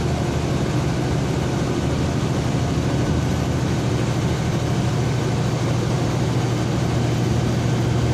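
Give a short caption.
Bharat Benz bus's diesel engine droning steadily, heard from inside the cabin.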